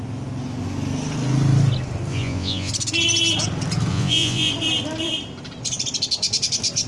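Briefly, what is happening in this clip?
Budgerigars in a cage chirping and chattering.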